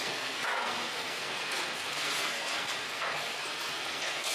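Fast-food serving-line noise: a steady hiss with a few clinks and scrapes of metal serving spoons against stainless-steel food pans.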